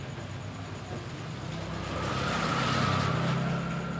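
Samsung 21-inch slim CRT television powering back on: a low electrical hum that swells about two seconds in and eases off again, with a faint steady higher tone above it.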